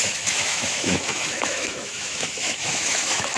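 Short, faint bits of a man's speech over a steady outdoor hiss, with scattered small clicks and rustles.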